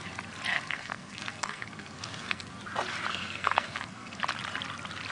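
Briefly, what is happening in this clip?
Hands squelching raw prawns through a thick, wet masala marinade in a clay pot, with many short wet clicks and smacks.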